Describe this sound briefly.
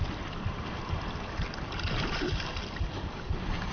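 Shallow seawater splashing and trickling around a hand as a sea bass is released into it.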